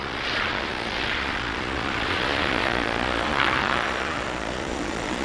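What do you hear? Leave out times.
Airbus A400M Atlas's four turboprops with eight-bladed propellers running at takeoff power through the takeoff and climb-out: a steady low propeller drone over a loud rushing roar.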